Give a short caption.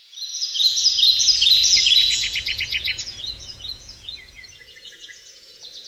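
Birdsong.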